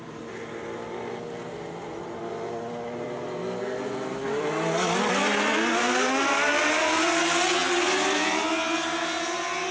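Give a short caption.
Engines of a pack of ModLite dirt-track race cars, building revs together.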